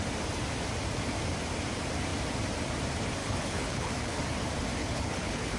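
Waterfall pouring over a cliff into a rocky pool: a steady, unbroken rush of falling water.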